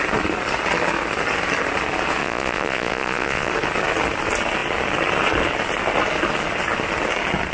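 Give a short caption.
Heavy rain falling steadily on paving, plants and pond water, thick with the hits of separate drops close by.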